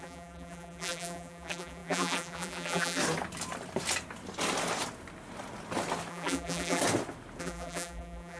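Crunching and rustling of footsteps and movement over leaf litter and debris, in irregular bursts with short pauses between.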